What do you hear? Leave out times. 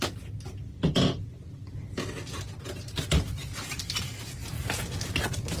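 Clear plastic wrap crinkling and tearing as a wrapped cardboard box is cut and opened.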